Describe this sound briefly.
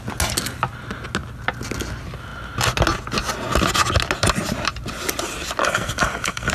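Self-adjusting pliers working at a screw stuck in a car tyre's tread: sharp metal clicks and snaps of the jaws as they grip and let go.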